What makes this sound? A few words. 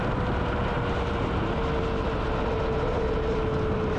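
electric motorcycle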